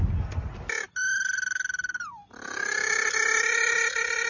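Little penguin calling in a rapidly pulsing, braying voice: a short call held at one pitch that drops at its end, then after a brief pause a longer call, with another starting right at the end. A low rumble fills the first second before the calls begin.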